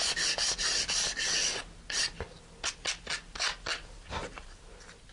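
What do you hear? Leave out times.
Sandpaper on a sanding stick rubbed back and forth against the edge of a balsa wood fin piece, trimming the edge back.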